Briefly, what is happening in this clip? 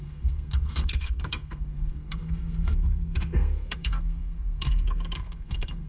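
Irregular small metallic clicks and taps of a hand tool and fittings as the throttle and oil-injection cables are worked loose on a Sea-Doo RX DI engine, over a steady low hum.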